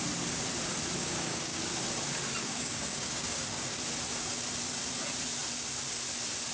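Bean sprouts sizzling on a hot steel teppanyaki griddle, giving off a steady hiss of steam.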